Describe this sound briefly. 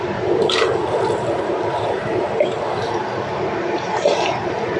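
Metal ladle stirring raw lamb cubes through thick curry paste in a large aluminium pot: a steady wet squishing.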